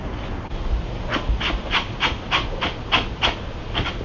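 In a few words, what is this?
knife scraping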